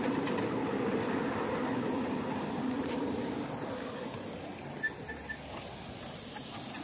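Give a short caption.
Ride-on live-steam miniature train running: a steady rumble of the cars rolling on the track mixed with steam hiss.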